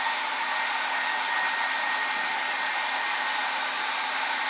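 Hand-held hair dryer running steadily: an even rush of blown air with a faint steady whine.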